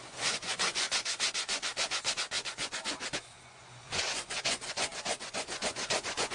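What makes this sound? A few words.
scrubbing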